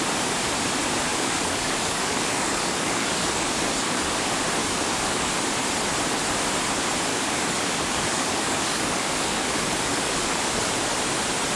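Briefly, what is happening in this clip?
Steady, unbroken roar of whitewater pouring over bedrock drops on a creek.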